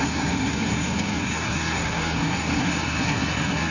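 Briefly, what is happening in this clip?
Caterpillar D10T bulldozer and a motor scraper, both diesel engines working under heavy load as the dozer push-loads the scraper.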